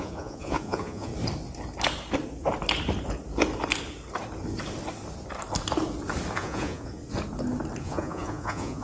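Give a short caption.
Two people eating momos (dumplings): faint biting and chewing, with many small irregular clicks throughout.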